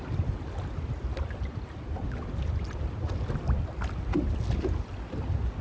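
Wind buffeting the microphone in a rising and falling low rumble, with choppy water lapping at the boat's hull and a few light clicks and knocks.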